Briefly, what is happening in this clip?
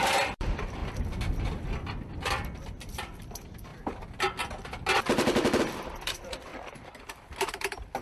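M240B 7.62 mm belt-fed machine guns firing in bursts of rapid, evenly spaced shots.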